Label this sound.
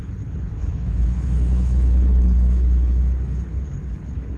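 ceiling fan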